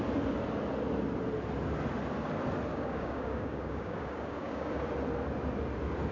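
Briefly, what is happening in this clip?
Steady roar of motorway traffic: tyres and engines of lorries and cars passing at speed, with a faint wavering hum of truck engines over it.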